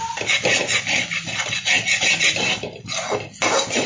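Roasted gram flour (besan) being scraped into a kadai of fried spring onions: a utensil rasping against metal in a run of quick scraping strokes, with a short break about three seconds in.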